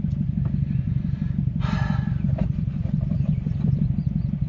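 Car engine running with a steady low rumble, heard from inside the cabin, with a brief hiss about two seconds in.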